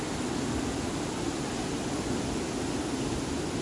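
Waterfall: a heavy flow of white water pouring down onto rocks, a steady rushing noise that holds even without breaks.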